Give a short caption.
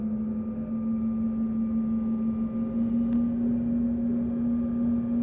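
Jet airliner cabin noise while taxiing.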